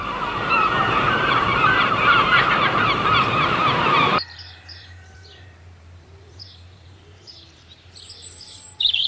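A dense chorus of bird calls with many short falling cries, which cuts off abruptly about four and a half seconds in. Then a small songbird chirps and trills high and fast, louder near the end.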